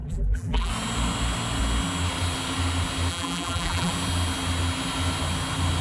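Cordless drill starting about half a second in and running steadily with a high whine, its 5/32 bit drilling into the differential carrier to remove the factory-staked burr that locks the spider-gear shaft pin in place.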